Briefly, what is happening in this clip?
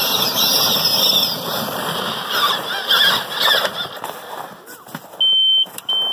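Electric motors and gearboxes of a 24-volt 4x4 ride-on toy truck whining as it drives and plows snow, the whine wavering as it works.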